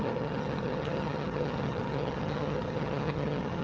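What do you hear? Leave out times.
Refrigeration unit on the front of a reefer trailer running steadily at close range, a constant mechanical hum.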